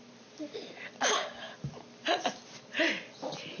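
A baby making three short breathy vocal sounds, like hiccups or effort grunts, about a second apart while straining forward on its tummy.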